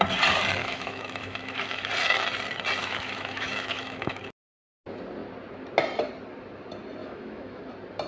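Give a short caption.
A metal ladle stirring thick harees in a stainless steel pot, scraping and knocking against the pot. After a short break, a few sharp clinks sound as the harees is served onto a ceramic plate.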